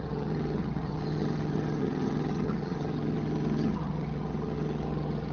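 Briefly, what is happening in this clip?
Kymron YH14 mini excavator's gasoline engine running steadily at half throttle while the machine digs and dumps dirt. The engine note wavers briefly a few times.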